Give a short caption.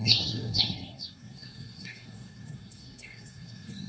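Birds calling faintly.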